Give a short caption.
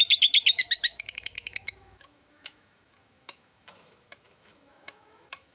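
Fischer's lovebird giving its long 'ngekek' chatter.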